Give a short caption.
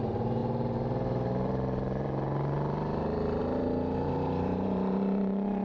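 Detroit Diesel 12V-71 two-stroke V12 in a Kenworth W900A, heard close to its roof-height exhaust stacks.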